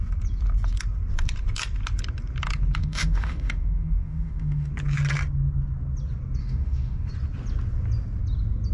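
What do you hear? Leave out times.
Scattered sharp clicks and light knocks from hands working the plastic rear turn-indicator housing and bulb holder of a Vespa PX, over a steady low outdoor rumble.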